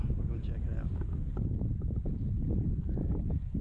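Wind buffeting the camera microphone, a loud, steady low rumble, with faint voices in the first second or so.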